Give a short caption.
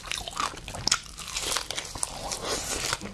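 Close-miked eating of spicy marinated raw crab with rice.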